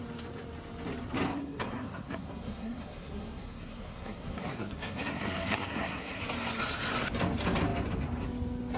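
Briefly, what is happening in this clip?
Backhoe loader's diesel engine running under load.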